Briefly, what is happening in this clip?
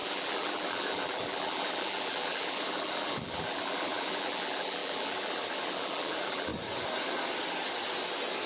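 Handheld hair dryer blowing steadily at full power while hair is brushed through with a round brush, with a few brief low bumps along the way.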